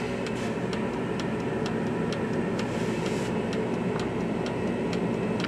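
Mechanical timer dial of a Cuisinart air fryer toaster oven ticking steadily, a few ticks a second, while the oven runs with a steady fan hum underneath. Both cut off abruptly near the end.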